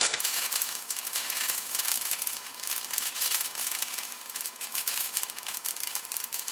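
Dense, steady crinkling and rustling as dark brown sugar is scooped by hand and dropped into a bowl of dry seasoning.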